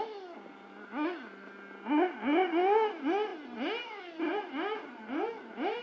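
Small nitro two-stroke engine of an OFNA Hyper 7 RC buggy, a Novarossi, revving up and down over and over as the throttle is worked, about two rises and falls a second, loudest a couple of seconds in.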